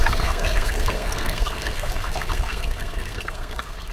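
Water trickling and babbling like a small stream, fading out gradually.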